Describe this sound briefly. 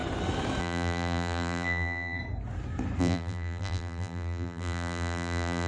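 Amarey A800 robot vacuum.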